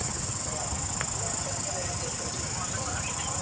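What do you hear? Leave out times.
Cicadas singing in a steady, high-pitched drone.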